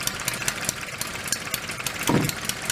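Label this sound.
model engine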